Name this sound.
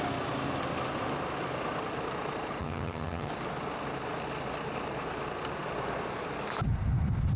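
truck engine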